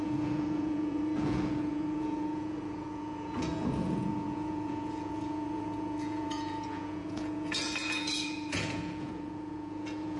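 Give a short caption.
CNC press brake running with a steady machine hum from its motor, broken by sharp knocks.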